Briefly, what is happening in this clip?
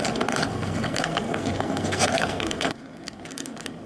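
Printed cardstock parts being folded, creased and slotted together by hand: irregular crinkling and rubbing with small sharp clicks and taps, easing off briefly now and then.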